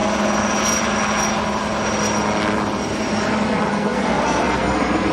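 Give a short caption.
HAL Light Combat Helicopter with twin Shakti turboshaft engines flying aerobatic manoeuvres: a continuous rotor beat under a high turbine whine. The sound swells and shifts in pitch as the helicopter sweeps past.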